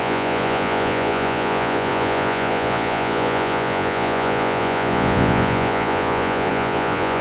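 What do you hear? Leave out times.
Water rushing steadily over a row of low, stepped rock ledges: a broad cascade of small falls across a shallow river.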